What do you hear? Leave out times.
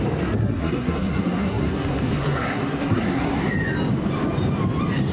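An R179 New York City subway car running at speed, heard from inside the car: a steady rumble of wheels on rails.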